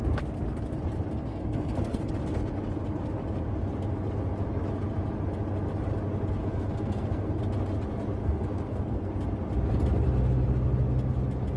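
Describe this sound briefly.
Engine of a large truck or bus heard from inside the cab while driving, a steady drone with frequent small rattles and clicks.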